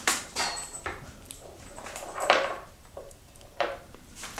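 Light clicks and knocks of small objects being handled on a wooden dresser top, about half a dozen scattered over the seconds, the loudest about two and a half seconds in.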